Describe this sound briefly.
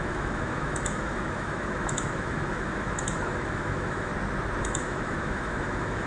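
Computer mouse clicks, about ten separate sharp clicks at irregular intervals, over a steady low hiss of room and microphone noise.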